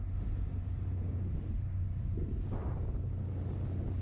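Small motorboat under way: a steady low engine drone under wind rushing over the microphone and water churning past the hull.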